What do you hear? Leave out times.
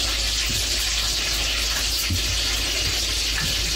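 A few soft knocks of hands and a wooden rolling pin working puri dough on a counter, over a faint steady hiss.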